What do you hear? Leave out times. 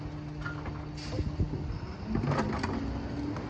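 Freightliner M2 garbage truck with a NewWay Viper rear-loader body running with a steady diesel hum.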